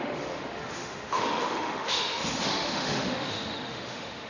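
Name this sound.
tennis ball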